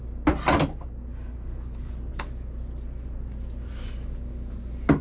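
Knocks and clunks of containers being put into a small kitchen cart's cupboard: a pair about half a second in, a lighter click in the middle and another loud pair near the end.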